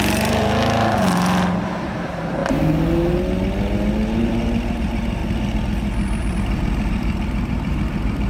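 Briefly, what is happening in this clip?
Sports car engines running loud and accelerating hard, the pitch climbing in three sweeps.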